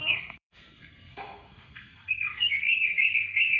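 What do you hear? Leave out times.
High-pitched animal chirping.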